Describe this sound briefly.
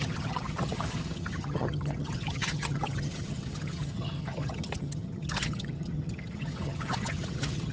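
Hands squelching and splashing in shallow muddy water, with scattered wet slaps and trickles over a steady low hum.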